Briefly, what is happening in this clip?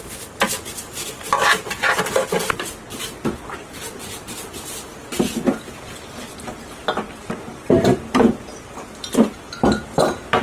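Aluminium parts of a small petrol generator engine (the cylinder and the crankcase) being washed in a plastic tub of liquid. Liquid splashes, metal knocks and clinks against the tub, and a brush scrubs the oily crankcase.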